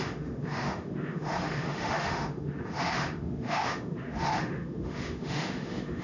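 A grooming brush drawn through a Jindo dog's coat in quick, repeated strokes, a soft brushing hiss about twice a second. A steady low hum runs underneath.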